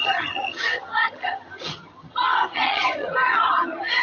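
Spectators at a football game shouting and calling out, loudest in one shout about two and a half seconds in.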